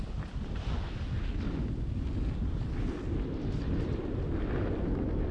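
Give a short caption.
Wind buffeting the action camera's microphone at skiing speed, a steady loud rumble.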